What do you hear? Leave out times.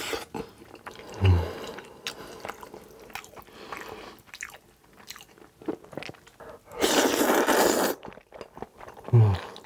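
Close-miked eating of black bean noodles: wet chewing and mouth sounds.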